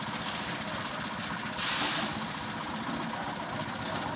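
A heavy engine running steadily, with a brief noisy rush about two seconds in.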